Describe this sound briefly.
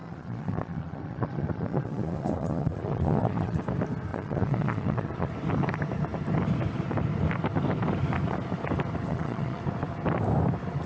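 Wind rumbling on the microphone of a camera riding on a moving e-bike, steady throughout, with scattered small clicks and ticks.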